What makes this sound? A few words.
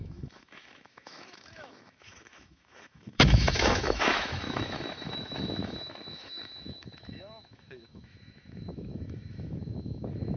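grenade launcher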